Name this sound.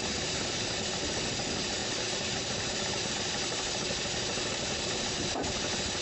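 hiss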